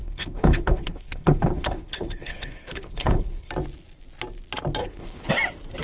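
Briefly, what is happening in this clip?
A metal spoon scraping and knocking against a jaffle iron's plates, prying out a burnt toasted sandwich that has stuck fast.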